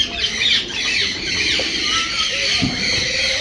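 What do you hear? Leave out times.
Birds calling: a dense run of high, quick chirps throughout, with a few lower squawking calls from domestic geese and ducks.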